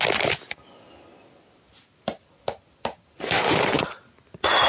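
Rustling and handling noise in short bursts, with a few soft clicks in between.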